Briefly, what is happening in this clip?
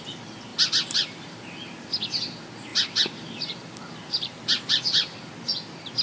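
Birds chirping.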